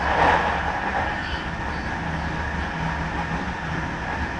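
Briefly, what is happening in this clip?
Train running along the track, heard from on board at the front: a continuous running noise with a steady hum underneath.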